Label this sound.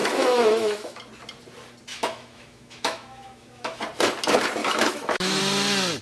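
nose blowing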